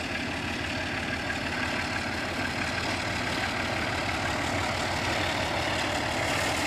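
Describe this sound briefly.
Alco 12-251 diesel engine of a CP Alco road-switcher locomotive running steadily.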